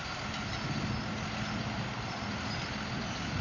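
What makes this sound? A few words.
tractor engine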